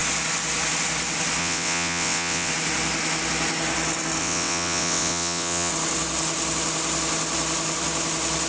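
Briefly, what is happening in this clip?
Combine harvester's engine running steadily at working speed while its unloading auger pours shelled corn kernels into a truck bed, with an even hiss over the engine.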